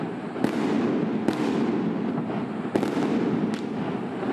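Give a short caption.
Spectra 'Illumination' 28-shot fireworks cake with 38 mm and 48 mm tubes, firing.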